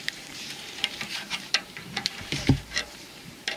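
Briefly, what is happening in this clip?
Irregular metal clicks and ticks of needle-nose pliers turning the slotted axle nut inside a truck's rear hub.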